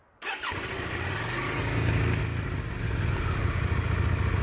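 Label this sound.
motorcycle engine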